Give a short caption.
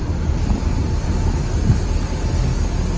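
Car driving on residential streets.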